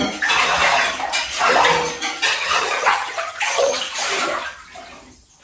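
Water swishing and sloshing in a filled bathtub as it is stirred by hand, in repeated strokes of one to two a second that stop near the end.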